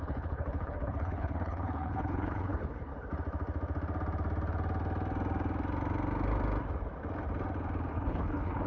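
Hero Xpulse 200's single-cylinder engine running as the motorcycle rides slowly along a dirt track. The engine sound drops briefly twice, about two and a half and six and a half seconds in.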